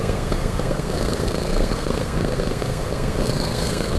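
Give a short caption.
Domestic cat purring steadily, close to the microphone, with a few faint clicks.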